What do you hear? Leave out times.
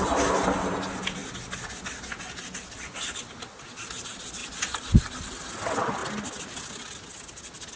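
Spray painting.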